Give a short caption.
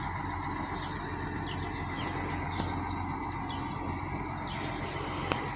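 Steady engine hum.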